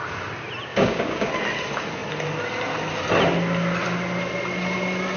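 Volvo FE 300 rear-loader refuse truck at work: two sharp bangs as rubbish goes into the rear hopper, about half a second in and again past the middle. From about halfway, the engine speeds up to a steady hum that rises slightly in pitch, to drive the rear compactor.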